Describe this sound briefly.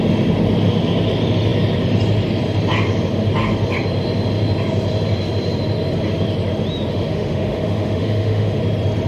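Diesel freight locomotive passing with its wagons, its engine a steady low drone under the noise of the rolling train.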